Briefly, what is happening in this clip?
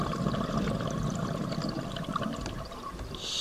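Scuba diver breathing through a regulator.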